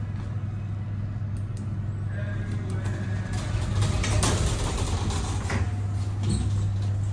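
Cargo lift car: a steady low hum inside the car, with its doors sliding shut in a louder noisy rush about halfway through, followed by a couple of sharp clicks from the lift mechanism.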